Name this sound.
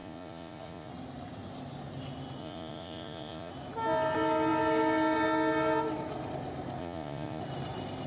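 train horn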